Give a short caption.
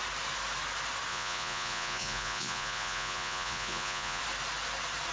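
Vegetables sizzling steadily in a wok on high heat, an even hiss, with a few faint clicks.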